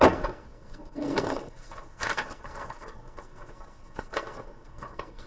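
Paper rustling and crinkling as a folded instruction sheet is pulled out and opened, in a series of short crackles about once a second.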